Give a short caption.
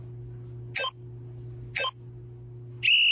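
Workout interval timer counting down.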